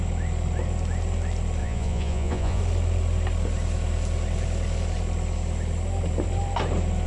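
Caterpillar 305.5E2 mini excavator's diesel engine running steadily, with a few knocks during the work, the sharpest near the end.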